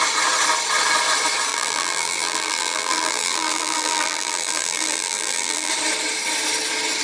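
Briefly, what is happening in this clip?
Bandsaw running steadily while its blade cuts a curve through a thick wooden board.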